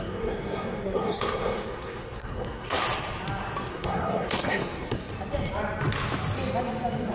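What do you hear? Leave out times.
Badminton rally in a sports hall.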